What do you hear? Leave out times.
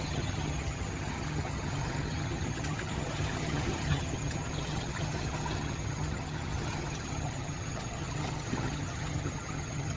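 River water running and trickling over rocks, a steady rushing noise.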